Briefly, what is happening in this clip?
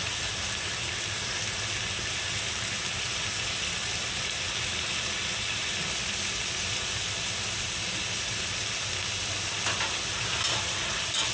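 Sliced onions frying in olive oil in an enamelled pan: a steady soft sizzle.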